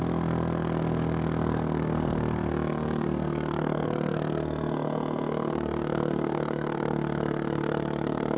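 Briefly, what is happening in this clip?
Husqvarna 701 Supermoto's single-cylinder engine, fitted with a Wings aftermarket exhaust, running under way at road speed.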